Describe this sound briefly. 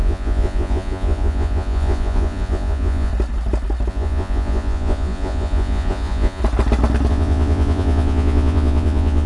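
The Flying Millyard's 5000cc V-twin, built from Pratt & Whitney Wasp radial cylinders, running at low revs under way, heard from on the bike as a steady fast beat of firing pulses with a deep throb beneath.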